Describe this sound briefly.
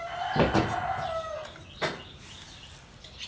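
Chickens.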